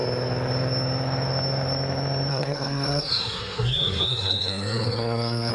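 Loaded semi truck's turbocharged diesel engine under hard acceleration, with a high turbo whine over the engine note. A little after three seconds the engine and whine drop sharply at a gear change, then the whine climbs again as the truck pulls in the next gear.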